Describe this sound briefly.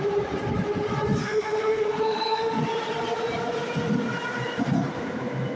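Metro train pulling out of the station: the traction motors whine steadily, rising in pitch as it speeds up, over the wheels' knocking and clatter on the rail joints.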